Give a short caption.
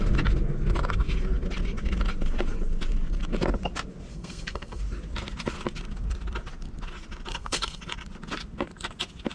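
Hands working a plastic car console panel: scraping and handling noise.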